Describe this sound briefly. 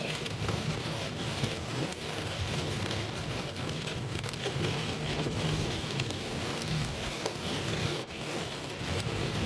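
Heavy rain and hail drumming on a car's roof and windshield, heard from inside the car: a dense, steady hiss of countless small impacts.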